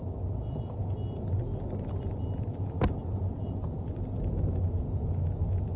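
Steady low rumble of a car heard from inside its cabin, with a single sharp click about two and a half seconds in.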